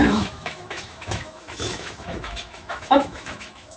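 A dog panting in short, uneven breaths between a woman's spoken praise and commands.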